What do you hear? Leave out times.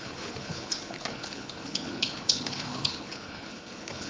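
Young puppies scrambling about on a cloth surface: irregular light scratches and ticks of small claws and paws.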